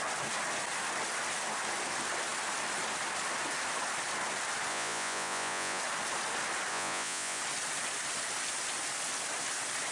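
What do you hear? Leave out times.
Hailstorm: hailstones pelting down thickly, a steady, dense patter of countless small hits.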